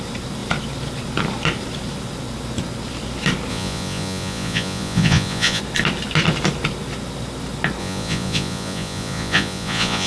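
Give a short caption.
Scattered light clicks and taps of a Glock 17's polymer and steel parts being fitted back together by hand, with the trigger assembly going back into the frame.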